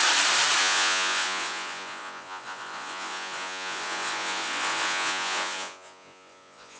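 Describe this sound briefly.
Marx Santa Fe toy diesel locomotive running around its track, its electric motor whirring and wheels clattering along the rails.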